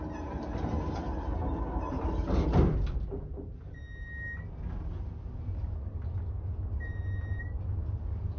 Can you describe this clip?
Sound effects > Other mechanisms, engines, machines
Price Tower Elevator 1
Elevator doors closing and opening after ride up a few floors. Mechanical beep with each floor. General ambiance of people can be heard outside the elevator upon arrival. Recorded at Price Tower in Bartlesville, OK, architect Frank Lloyd Wright's only skyscraper ever constructed.
elevator, open